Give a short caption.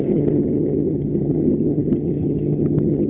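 Wind buffeting a helmet-mounted camera's microphone during a fast mountain-bike descent, a steady low rush mixed with tyre noise on the dirt trail and small clicks and rattles from the bike.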